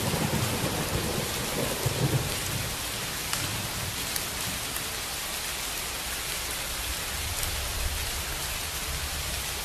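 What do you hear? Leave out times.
Steady rain with thunder.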